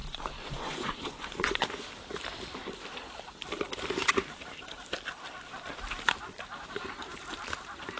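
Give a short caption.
African wild dogs feeding on a freshly killed impala: scattered crunching and tearing sounds, with occasional short animal calls.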